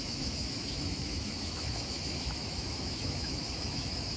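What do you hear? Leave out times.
Insects in the garden trees and hedges keep up a steady, unbroken high-pitched drone.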